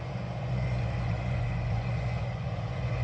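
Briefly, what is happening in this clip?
Vehicle engine sound.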